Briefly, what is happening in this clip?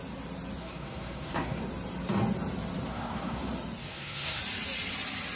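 Diced onion, garlic and butter sizzling in the hot, rotating drum of an auto wok.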